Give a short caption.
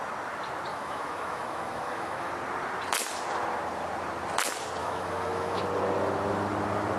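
Evanix Max .25-calibre bullpup PCP air rifle firing.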